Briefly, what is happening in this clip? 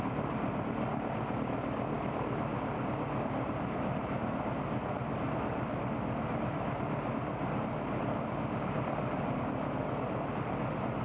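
Il-14's right-hand Shvetsov ASh-82T fourteen-cylinder radial engine running steadily on a ground run-up, propeller turning, as a check after its oil cooler was replaced.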